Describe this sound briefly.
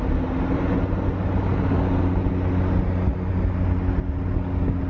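Car engine and exhaust accelerating at highway speed, heard from inside a car. Its pitch climbs and steps with gear changes.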